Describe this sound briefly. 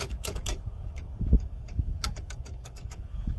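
Scattered sharp clicks and taps of hands working the tiller handle and its throttle cable fittings.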